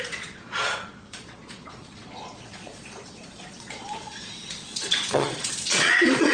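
Water from a plastic bottle poured over a man's head and face, splashing onto his shirt, along with his gasps. The sound is quiet through the middle, and the splashing turns loud about five seconds in.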